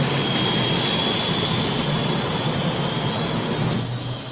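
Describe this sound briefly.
Model train running on the layout track.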